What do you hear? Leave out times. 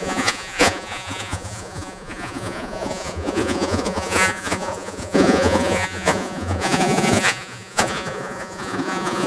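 Skateboard wheels rolling over rough, cracked asphalt, broken again and again by sharp clacks and impacts of the board.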